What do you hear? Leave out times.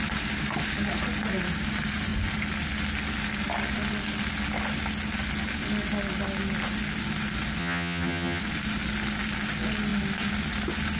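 Butter, garlic, ginger and onions sizzling in a frying pan, with a wooden spatula knocking against the pan as it stirs.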